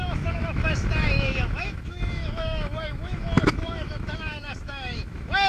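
Wind buffeting the microphone with a heavy low rumble, while voices talk over it; one sharp click about three and a half seconds in.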